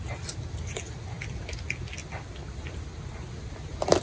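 A tabby cat biting off and chewing blades of cat grass: faint, scattered crunching clicks, with a louder cluster of bites about four seconds in.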